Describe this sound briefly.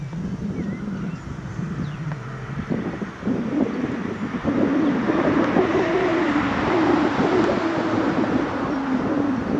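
A motor vehicle passing on a road.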